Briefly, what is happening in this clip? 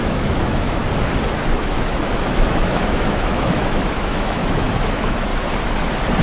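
Small sea waves breaking and washing up onto a sandy beach.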